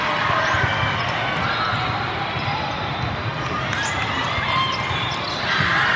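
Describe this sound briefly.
Busy indoor volleyball hall: many overlapping voices of players and spectators.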